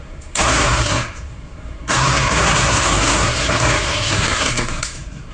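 Unbalanced one-blade ceiling fan with a ball of yarn hung from its hub, rattling in two fast bursts over a steady whir: a short one about half a second in, then a longer one lasting about three seconds.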